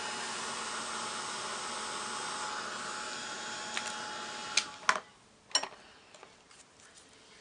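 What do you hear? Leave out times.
Handheld hair dryer blowing steadily.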